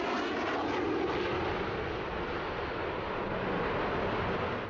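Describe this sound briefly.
Jet noise from a Lockheed Martin F-22 Raptor's two engines in afterburner during low airshow passes.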